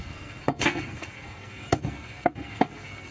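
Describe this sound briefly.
A heavy butcher's cleaver chopping goat meat on a wooden chopping block: a series of sharp, irregular knocks.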